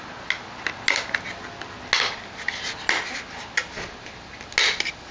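About ten sharp plastic clicks and snaps at irregular spacing, from a Samsung Galaxy S3's plastic back cover being pried off with a fingernail.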